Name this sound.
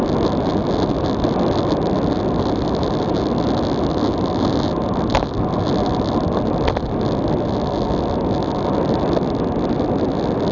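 wind noise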